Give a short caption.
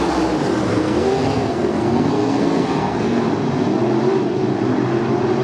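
Several dirt-track race car engines running hard in a pack around the oval, a steady loud drone whose pitches waver up and down as the cars go through the turns.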